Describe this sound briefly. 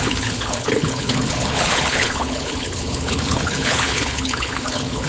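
Panasonic top-load washer filling and churning a load of whites.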